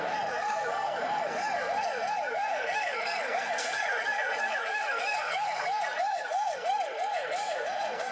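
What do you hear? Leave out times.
Fire engine's siren on a slow wail, two long cycles of rising quickly and falling slowly.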